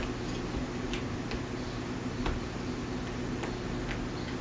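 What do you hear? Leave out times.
A cat's claws tapping on a tablet's glass screen as it paws at a cat game: scattered, irregular light clicks.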